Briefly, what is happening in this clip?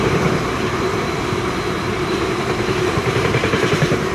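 A freight train's bogie tank wagons rolling past, their wheels rumbling and clattering on the rails.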